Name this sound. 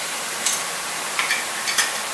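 toy car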